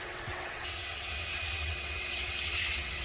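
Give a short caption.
Upholstery extraction vacuum running with a steady hum as its clear plastic upholstery tool is drawn over a fabric car seat.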